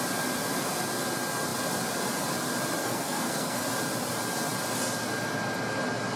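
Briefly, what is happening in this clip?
Steady roar of heavy machinery with a faint high whine held throughout, unchanging in level.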